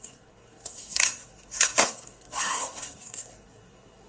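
Plastic lid being pried off a round plastic takeaway food container: several crackling bursts of plastic, the sharpest about two seconds in.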